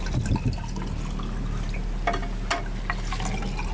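White wine poured from a glass bottle into plastic wine glasses, the liquid trickling and splashing as the glasses fill, over a steady low hum.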